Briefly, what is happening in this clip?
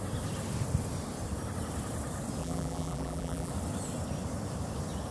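Dawn outdoor ambience: a steady low rumble under a faint, even high insect trill.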